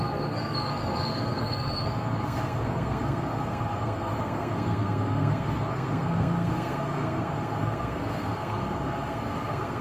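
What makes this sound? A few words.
machine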